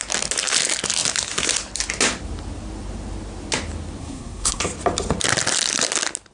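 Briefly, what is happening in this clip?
Plastic ice-cream bar wrappers crinkling and tearing as they are peeled open and handled, in repeated bursts of crackling with short pauses between.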